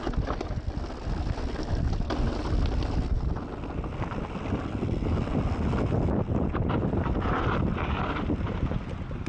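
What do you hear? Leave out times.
Wind rushing over the microphone while a mountain bike rattles down a rocky dirt trail, with many sharp knocks as the tyres and frame hit stones.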